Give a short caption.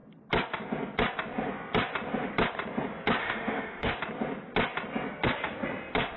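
Several rapid strings of 9mm shots from a JP GMR-15 pistol-caliber carbine fitted with a muzzle brake, fired in quick succession.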